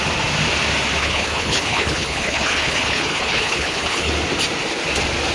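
Steady mechanical noise of a concrete pump pushing concrete through its delivery pipe and hose during a slab pour, with a low rumble that swells and eases. A few sharp ticks cut through it.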